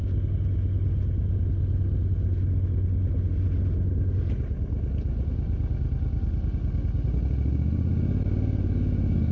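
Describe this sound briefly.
Argo eight-wheel amphibious ATV's engine running under load as it drives.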